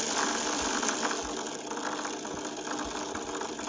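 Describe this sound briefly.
Maxon electric motor newly fitted to a Fulgurex 050TQ model steam locomotive chassis, running and turning the wheels and valve gear through its gear train: a steady whir.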